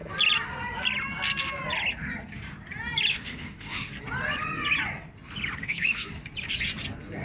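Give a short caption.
Budgerigars chirping in a continuous run of short, rising-and-falling calls.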